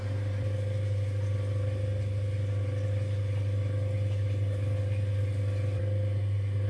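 Electric potter's wheel motor running at a steady speed: a constant low hum with a faint higher whine over it.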